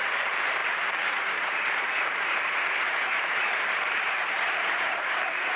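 Crowd applauding steadily, a dense even clapping that holds at the same level throughout.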